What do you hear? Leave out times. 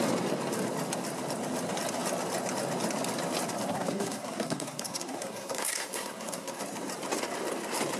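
5-inch gauge live-steam Krauss miniature locomotive running along its track, heard from the driver's seat as a fast, even clatter of wheels and running gear.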